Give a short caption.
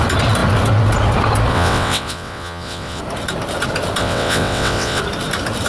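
Water poured from a jug through a funnel into a miniature steam locomotive's boiler.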